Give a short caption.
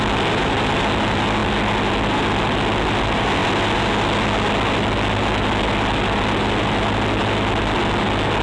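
Single-engine propeller plane's engine and propeller running loud and steady, heard from inside the cabin on landing approach and touchdown, with a dense rush of wind and propeller noise.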